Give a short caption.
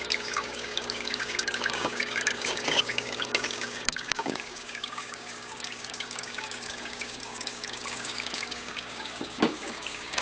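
Aquarium filter running: water trickling and splashing over a steady electric hum.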